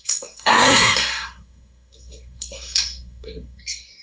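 A woman's loud, breathy exhale about half a second in, her reaction to a shot of straight vodka, followed by small mouth clicks and a short sip through a straw near the end.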